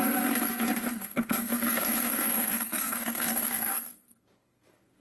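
Brass pistol cartridge cases are poured from a plastic cup into the plastic drum of a case-cleaning tumbler: a dense metallic clinking and rattling that stops suddenly about four seconds in.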